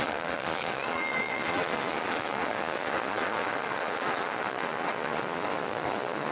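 British Rail Class 47 diesel locomotive with a Sulzer twelve-cylinder engine, running steadily as it draws slowly alongside the platform at close range with its train. A brief faint squeal comes about a second in.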